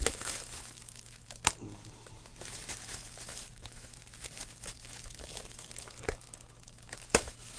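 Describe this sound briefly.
Plastic shrink-wrap being torn and peeled off a cardboard card box, crinkling continuously with sharp crackles and snaps.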